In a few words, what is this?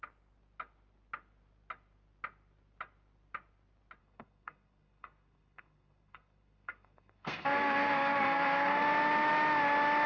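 dripping water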